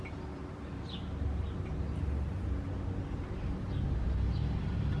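Steady low outdoor background rumble, with a few faint short high chirps near the start and about a second in.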